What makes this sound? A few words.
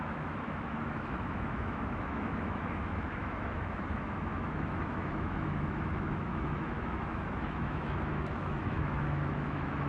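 wind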